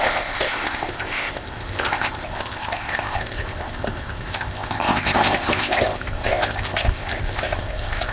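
Water splashing and sloshing as dogs swim and wade through a lake, with a burst of splashes about four and a half to five and a half seconds in. A low rumble of wind on the microphone comes in near the end.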